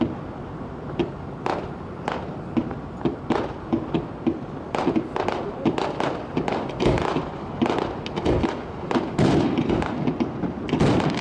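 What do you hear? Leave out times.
Fireworks display: aerial shells bursting in a rapid run of bangs with crackling between them.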